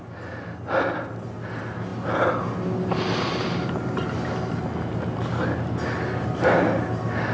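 A man breathing hard after a set of dumbbell curls, with several separate loud breaths and gasps as he recovers. About halfway through, a longer, brighter sound as he drinks from a water bottle.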